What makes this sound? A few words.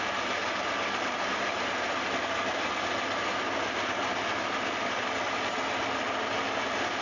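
milling machine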